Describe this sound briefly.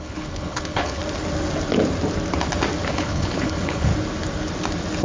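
Ground beef and diced onion sizzling in a cast-iron skillet, a steady hiss with scattered small clicks and pops.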